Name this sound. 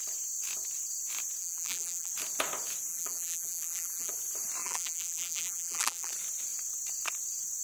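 knife cutting melon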